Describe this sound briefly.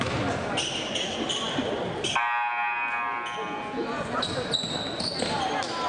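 Gymnasium crowd chatter with a basketball bouncing on a hardwood court and scattered sharp clicks and sneaker noises.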